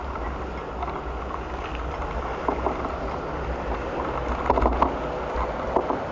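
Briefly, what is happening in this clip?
Wind rushing over a bicycle-mounted camera's microphone, with road and tyre noise and small rattles and knocks from bumps while riding.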